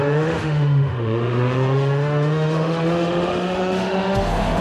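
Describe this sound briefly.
Rally car engine at full throttle.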